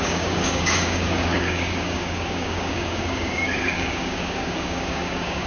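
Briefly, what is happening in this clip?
Electric train's steady low hum heard from the cab.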